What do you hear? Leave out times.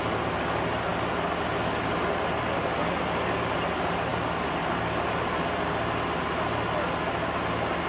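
Diesel engines of a John Deere 5310 and a Mahindra Arjun tractor running hard and steady under load as the two hitched tractors pull against each other in a tug-of-war.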